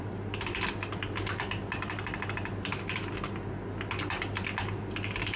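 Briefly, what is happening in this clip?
Typing on a Keychron Q60 mechanical keyboard with Gateron G Pro 2.0 Red linear switches, Cherry-profile dye-sub keycaps and a CNC aluminium gasket-mount case. The keystrokes give a soft, muted clack ("kotokoto") in quick runs broken by short pauses, over a faint steady low hum.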